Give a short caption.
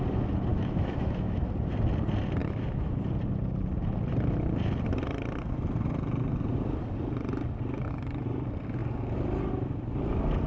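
Honda sport quad's engine running under way across sand, the revs rising and falling.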